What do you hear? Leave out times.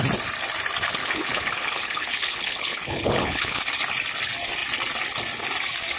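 Whole fish deep-frying in hot oil in a pot, a steady sizzling hiss of bubbling oil.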